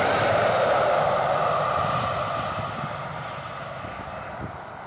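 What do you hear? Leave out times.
Calgary Transit light rail train passing close by on its tracks.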